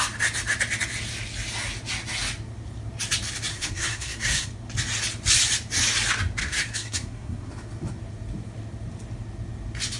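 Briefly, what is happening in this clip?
Rough, scratchy rubbing of acrylic paint being scrubbed across a large sheet of paper in quick repeated strokes.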